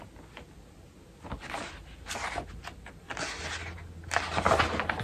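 Pages of a 1960s Analog magazine being leafed through: soft, scattered paper rustles and flicks, thicker and louder in the last second or so.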